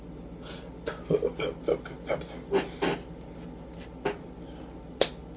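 Light taps and knocks from gesturing hands: a quick run of about a dozen short clicks between one and three seconds in, one more a little after four seconds, and a single sharp click just after five seconds.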